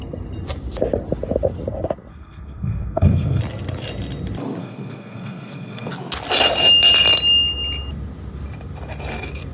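Stainless-steel mechanical seal parts being worked by hand: a few sharp clicks and scrapes of a steel pick and hex key against the seal housing. About six and a half seconds in, a metal part clinks and rings for about a second and a half.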